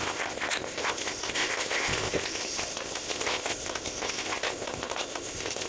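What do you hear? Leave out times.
Heavy rain falling on a tent: a dense, irregular patter of drop impacts, with scattered louder single hits.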